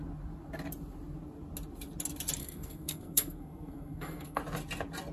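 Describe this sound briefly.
Plastic model-kit sprues being handled in a cardboard box: light clicks and rattles of styrene runners knocking together and against the box, in several short bursts.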